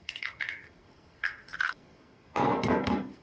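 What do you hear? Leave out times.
Eggs knocked and cracked on the rim of a glass bowl and dropped in.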